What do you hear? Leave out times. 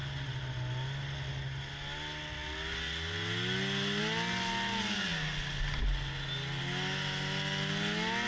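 Arctic Cat snowmobile engine idling steadily.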